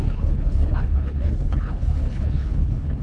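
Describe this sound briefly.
Steady low rumble of a passenger ferry's engine, heard from the open deck, with passengers' voices chattering over it.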